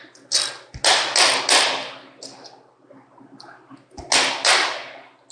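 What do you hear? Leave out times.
A steel tape measure being worked against a steel plate: three short bursts of rattling clicks, each quickly dying away, over a faint steady low hum.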